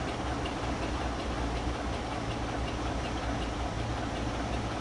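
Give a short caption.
British Rail Class 25 diesel locomotive D7541 idling, its Sulzer six-cylinder engine running with a steady low hum.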